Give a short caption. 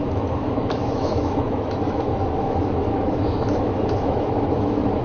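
Thick sauce simmering in a wok while a wooden spatula stirs it, with a few faint light taps of the spatula, over a steady hum.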